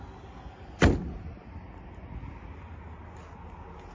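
The hood of a 2022 Lincoln Nautilus slammed shut once, about a second in, a single loud thud over a steady low hum of outdoor background noise.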